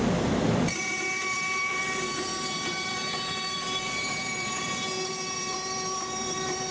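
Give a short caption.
Scheppach Basato 5-4 band saw running with a steady, many-toned whine.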